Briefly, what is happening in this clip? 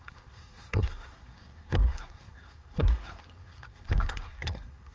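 An axe splitting dead ash firewood on a wooden chopping log.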